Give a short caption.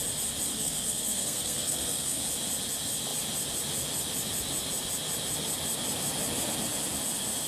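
Sea waves washing in over and around shoreline boulders in a steady, gently swelling wash. Over it runs a continuous high-pitched trilling chorus of insects.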